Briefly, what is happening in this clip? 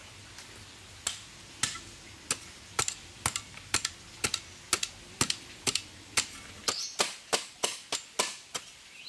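Metal digging tool striking and scraping into hard, dry, crumbly earth.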